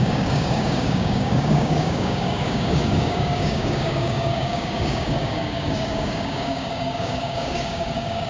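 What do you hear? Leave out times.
BDK03 metro train with its IGBT VVVF traction inverter, pulling in and braking: a heavy rumble of wheels on rail under a thin electric whine that slowly sinks in pitch.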